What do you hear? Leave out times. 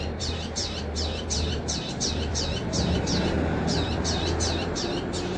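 Small birds chirping outdoors: a fast, steady run of high, short chirps that goes on without a break.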